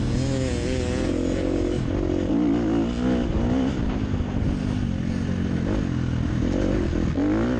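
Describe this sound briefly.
KTM SX-F 250 single-cylinder four-stroke motocross engine, heard close up from the rider's helmet, revving up and dropping back continually through the gears and corners.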